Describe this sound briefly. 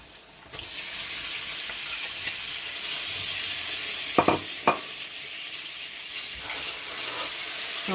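Light clinks and knocks of a utensil on cookware.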